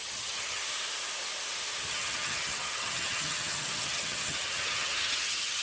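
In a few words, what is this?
steam locomotive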